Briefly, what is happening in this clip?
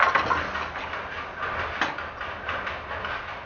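Wooden handloom at work.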